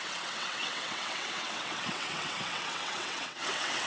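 Floodwater rushing across a road: a steady hiss of fast-flowing water, with a brief break about three and a half seconds in.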